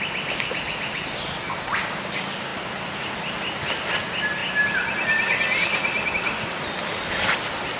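Forest ambience: a high, rapid pulsing trill from wildlife repeats in runs of a few seconds, with a short whistled call about halfway through. A few light rustles and clicks come from the tarp and pole being handled.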